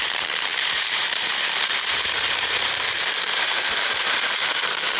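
Battery-powered Taranzy mini handheld chainsaw running steadily under load as its chain cuts through a 3-inch-thick piece of firewood.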